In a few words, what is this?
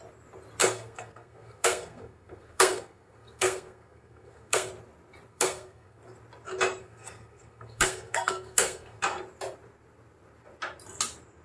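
water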